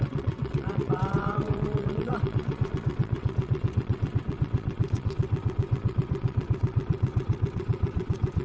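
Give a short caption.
Small inboard engine of a motorized outrigger boat (bangka) running steadily under way, a rapid even chugging.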